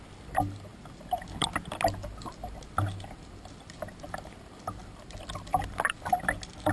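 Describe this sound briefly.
Underwater recording.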